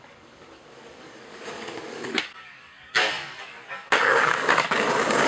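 Skateboard wheels rolling louder on asphalt as the skater approaches, then a sharp pop of the board's tail, a short silence while airborne over the stairs, and a hard impact as he comes down. About a second later comes a loud rushing noise lasting about a second and a half.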